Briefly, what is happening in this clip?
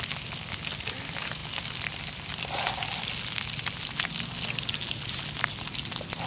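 Crickets frying in hot oil in a wok: a steady sizzle full of small crackles and pops.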